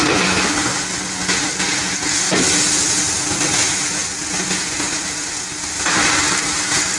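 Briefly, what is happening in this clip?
Hard plastic clicks and knocks as the bowl, lid and food pusher of an electric food processor are handled and fitted.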